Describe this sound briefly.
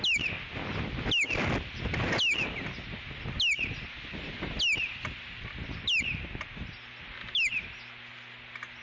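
Ospreys giving their alert call over and over.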